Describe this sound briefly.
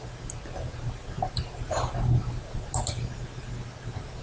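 Computer mouse clicks, faint.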